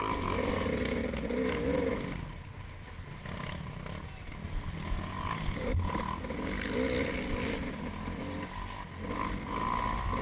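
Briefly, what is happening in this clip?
Off-road dirt bike engine revving up and down over and over as the bike is ridden hard over rough singletrack.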